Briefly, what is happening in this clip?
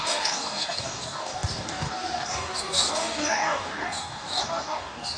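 Volleyball game in a large indoor hall: players' voices calling and chatting, with a few sharp thumps of the ball being hit or striking the court.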